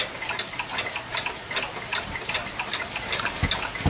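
Mattel rolling ball clock running: its plastic ball-lifting mechanism, an arm driven by a synchronous motor, gives a stream of light, irregular clicks about four a second. A few low thumps come near the end.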